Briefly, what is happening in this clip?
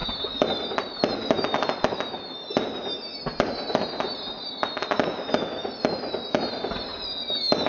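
Fireworks display: a rapid barrage of bangs and crackling shell bursts, with a high falling tone repeating over and over above them.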